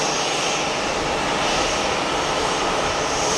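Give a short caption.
Boeing C-40C (737-700) jet's CFM56 turbofan engines running as it taxies, a steady rushing noise with a high whine.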